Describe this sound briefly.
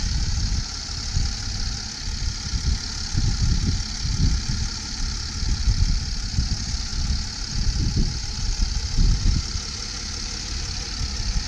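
2007 Mercedes-Benz ML320 CDI's 3.0-litre V6 turbo diesel idling smoothly, a steady hiss over an uneven low rumble.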